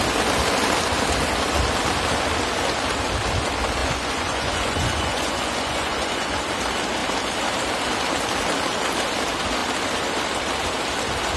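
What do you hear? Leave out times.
Steady rain falling, an even hiss.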